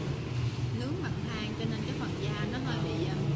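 Restaurant background: indistinct chatter of other people talking, over a steady low hum.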